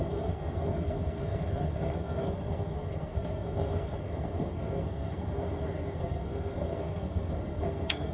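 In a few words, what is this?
handling clicks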